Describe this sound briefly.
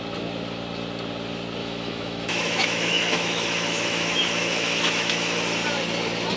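An engine running steadily at idle, a low even hum, under the chatter of a crowd.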